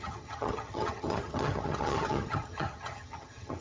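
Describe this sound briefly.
Chef's knife chopping fresh parsley on a wooden cutting board.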